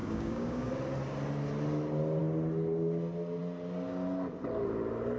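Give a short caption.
BMW M4 GTS's twin-turbo straight-six revved in short blips at standstill, the pitch rising and falling quickly, with sharp exhaust pops between blips.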